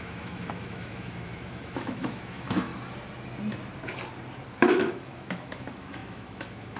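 Pink plastic lid being set and pressed onto a plastic storage container: scattered light clicks and knocks, with one louder knock about five seconds in, over a steady low hum.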